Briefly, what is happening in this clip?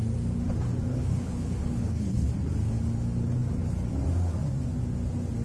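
Jet boat's engine running hard through whitewater rapids, its pitch rising and falling a little, over the steady rush of churning water and wind.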